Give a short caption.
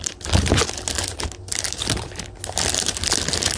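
Paper wrapper of a pack of baseball cards crinkling and crackling as it is handled and torn open.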